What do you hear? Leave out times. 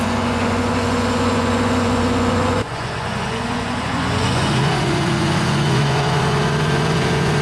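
Truck-mounted crane's diesel engine running.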